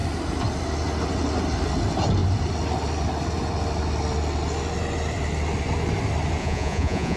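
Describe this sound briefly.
Heavy diesel earth-moving machinery running steadily.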